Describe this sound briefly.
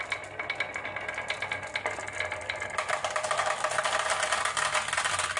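Glass marbles rolling and clattering in a stream down a wavy groove carved into a wooden board.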